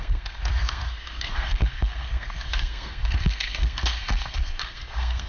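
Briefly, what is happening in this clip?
Ice skate blades scraping and carving on rink ice, with sharp clicks of a hockey stick on the puck.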